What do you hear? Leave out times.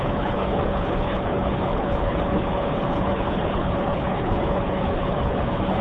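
Electric motor and propeller of a Reptile S800 RC plane running steadily in flight, heard from the onboard camera with heavy airflow rush over its microphone.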